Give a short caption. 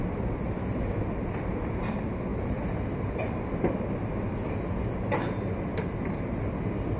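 Vehicle assembly plant noise in three cuts.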